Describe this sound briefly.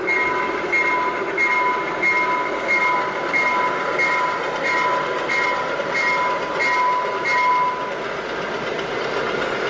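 Sound-equipped model Santa Fe diesel locomotive sounding a short horn blast.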